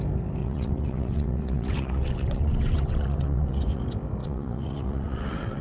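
Steady high-pitched insect drone, like crickets in the marsh grass, over a low rumble, with a few light clicks and knocks about one and a half seconds in and again near the end.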